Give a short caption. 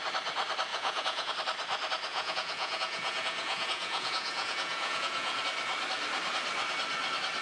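Märklin HO-scale model trains running on track: a steady motor whine with a fast, even rattle of wheels over the rails.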